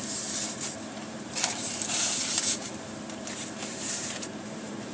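Soft scraping and rustling of a utensil stirring rice into a takeout bowl of beef and broccoli, with a few light clicks. A steady low hum runs underneath inside the vehicle cabin.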